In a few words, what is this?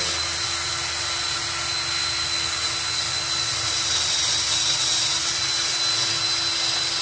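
drill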